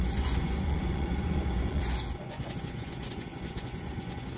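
Raw rice poured from a bowl into a non-stick pan with a rustling hiss, then stirred and scraped with a silicone spatula in many small clicks, over a steady low hum that stops about halfway through.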